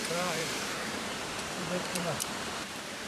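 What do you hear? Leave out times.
Steady rush of a mountain stream cascading over rocks.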